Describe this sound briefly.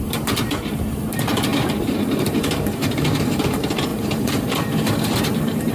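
Ride-on miniature railway train rolling along the track: a steady low rumble from the wheels, with irregular sharp clicks as they pass over the rail joints.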